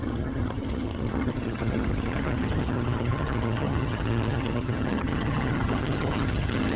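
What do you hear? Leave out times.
Mountain bike riding fast down a dirt trail: tyres rumbling over the ground with a constant clatter of knocks and rattles from the bike over rough terrain, and wind buffeting the microphone.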